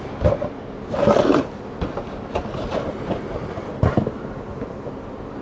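Cardboard Milk-Bone biscuit box being handled and its flaps pulled open: a few scattered sharp knocks and clicks, and a brief rustle about a second in.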